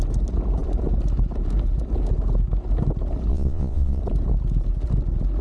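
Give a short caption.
Wind buffeting the microphone of a handlebar-mounted camera on a moving mountain bike, over the rumble of the tyres on a dirt and gravel track. Frequent short rattles and clicks from the bike jolting over the rough surface.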